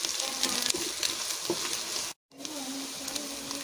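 Sliced onions and garlic sizzling as they sauté in a large non-stick pot, with scattered light clicks; the sound cuts out for a moment about two and a half seconds in.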